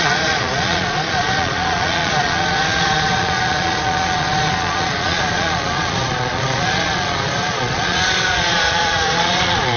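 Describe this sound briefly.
Chainsaw running at high speed as it cuts into a large tree trunk, its pitch wavering and dipping over and over as the chain bites into the wood.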